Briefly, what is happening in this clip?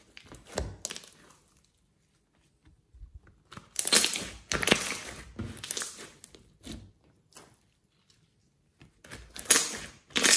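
Hands squeezing, folding and pressing a large soft slime, with sticky clicking and crackly popping in bursts, broken by short pauses.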